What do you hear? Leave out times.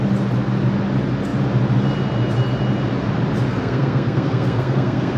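New York City subway train at the platform, a steady low hum over an even rushing noise that grows slightly louder.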